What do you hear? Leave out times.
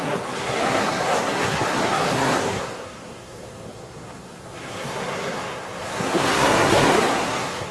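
Waves washing onto a shore in a series of swells.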